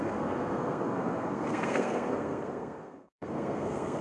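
Flooded river current rushing past the bank, a steady wash of moving water. A little after three seconds in the sound fades out for a moment, then the same steady rushing resumes.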